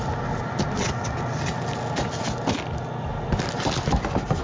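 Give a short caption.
A cardboard shipping box being opened: packing tape crackling as it is slit and pulled apart, and the cardboard flaps scraping and rustling.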